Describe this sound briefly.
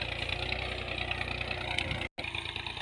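Farm tractor's diesel engine running steadily under load while pulling a tine cultivator and leveling plank through ploughed soil.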